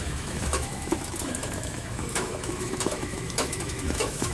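Rain falling, with irregular sharp drips and splats of water on a wet patio, and a dove cooing now and then.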